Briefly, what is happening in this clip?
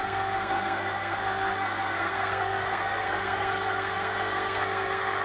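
Electric wire-rope hoist running steadily with a mains-type hum as it lifts a heavy electric motor on a chain.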